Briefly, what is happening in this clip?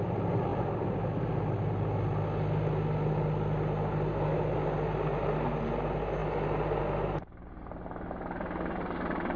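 Bundeswehr CH-53 heavy transport helicopter flying overhead, its rotors and engines giving a loud, steady low hum.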